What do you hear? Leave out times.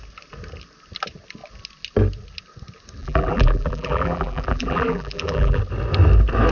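Muffled water noise picked up by a submerged camera: irregular low rumbling surges of moving water against the housing, with scattered sharp clicks and knocks.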